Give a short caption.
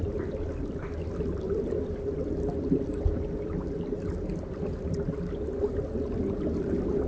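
Steady low water-and-air noise from running aquarium sponge filters and air pumps, with faint scattered ticks of bubbles.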